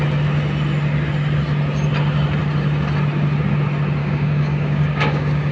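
Kobelco hydraulic excavators' diesel engines running with a steady low hum, working rocky gravel; a sharp knock sounds about five seconds in.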